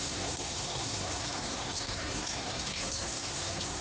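Hot oil sizzling with a steady hiss and many small crackling pops, as in a deep-fry pan.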